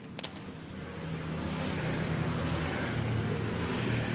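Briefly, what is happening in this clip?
A motor vehicle passes.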